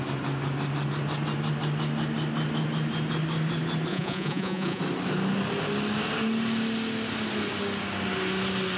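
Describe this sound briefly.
International 1066 Pro Stock pulling tractor's turbocharged diesel engine at full power under load.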